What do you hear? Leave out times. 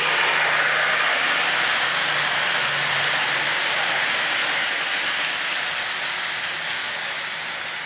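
O-gauge model freight train led by a Lionel EMD SD9 diesel locomotive running on three-rail track: a steady rumble of wheels and motor with a faint low hum.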